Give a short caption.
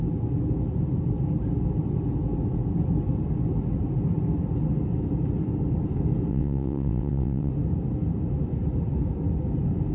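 Airbus A321-200 cabin noise in flight: a steady low rumble of engines and airflow, unchanging throughout.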